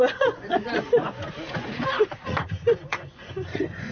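People laughing and chattering in short bursts, with two sharp clicks about two and a half and three seconds in.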